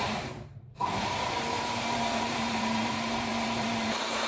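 Personal blender blending pancake batter of banana, oats and egg. It gives two short pulses, then runs steadily from about a second in, with a constant whine.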